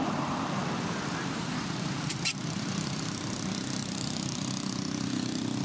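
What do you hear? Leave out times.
A motor vehicle passing at a distance.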